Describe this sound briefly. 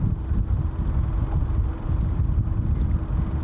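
Wind buffeting the microphone, a loud low rumble, with a faint steady hum underneath.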